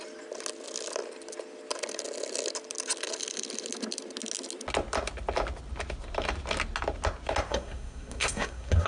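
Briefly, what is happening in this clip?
Hands handling the plastic parts of an ultrasonic humidifier: scattered small clicks, taps and rubbing of hard plastic pieces and cable at irregular times, a few sharper knocks among them.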